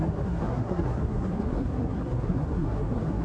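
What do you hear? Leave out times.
Motorcycle at steady highway cruising speed: wind rushing on the microphone over an even engine drone, with no change in speed.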